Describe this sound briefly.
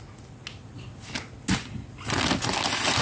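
Small plastic zip-lock bag of round diamond-painting drills handled.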